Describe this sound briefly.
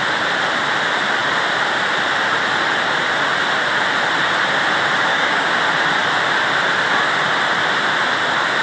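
Heavy downpour.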